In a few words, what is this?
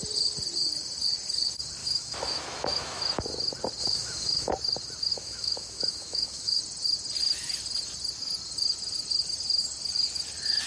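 cricket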